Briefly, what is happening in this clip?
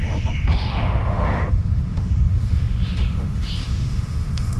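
Birds chirping and calling several times.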